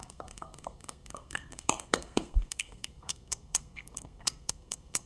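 Close-up wet mouth sounds right at the microphone: sticky, lip-glossed lips smacking and parting in quick, irregular clicks, several a second.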